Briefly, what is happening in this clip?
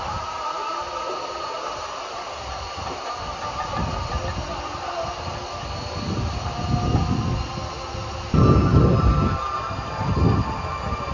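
Several sustained, horn-like tones held steadily over a background of crowd noise.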